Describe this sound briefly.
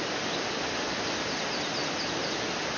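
Steady, even rush of a mountain river's flowing water, unchanging throughout.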